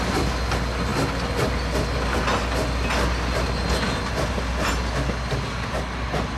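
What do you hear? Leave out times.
A 1920 Baldwin steam locomotive and its short passenger train rolling slowly past, with a steady low rumble and many sharp metallic clicks from the wheels, growing a little fainter as the train moves away.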